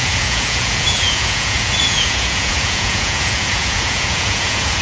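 Steady outdoor background noise with a few faint, short, high bird chirps, two of them about a second in and more near the end.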